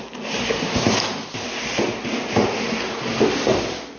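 Soundbar packaging being handled and pulled apart: white foam end caps and the plastic-wrapped soundbar rubbing against cardboard, with several short knocks and scrapes.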